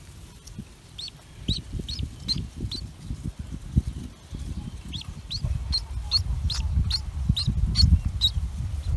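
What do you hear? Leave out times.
Pekin ducklings peeping in runs of short, high chirps over low handling and rustling noise as they are lifted from their nest hole.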